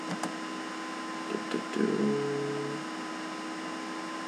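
Steady electrical hum with a few sharp mouse clicks. A brief low tone lasts about a second, starting about two seconds in.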